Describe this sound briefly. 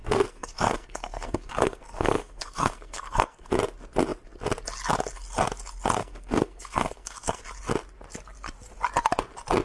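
Hard clear ice cubes bitten and chewed close to a clip-on lapel microphone: a dense, irregular run of sharp cracking crunches with short pauses between bites.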